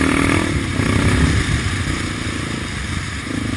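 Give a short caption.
Kawasaki KLR 650's single-cylinder four-stroke engine heard from on the bike while riding a dirt road.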